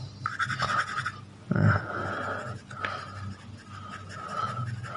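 2B graphite pencil shading on paper with quick, repeated strokes, light shading worked upward across a drawn circle; the scratching is steady and soft after the first second or so. A single dull thump, the loudest sound, comes just under two seconds in.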